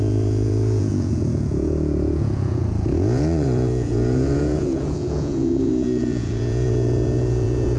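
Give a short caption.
Honda 100 dirt bike's small single-cylinder four-stroke engine running and revving as the bike pulls away and rides. The pitch climbs and drops several times as it is shifted up through the gears.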